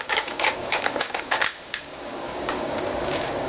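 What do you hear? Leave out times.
Rapid runs of mechanical clicks from a Mauser SR airsoft sniper rifle being handled at its receiver and magazine well.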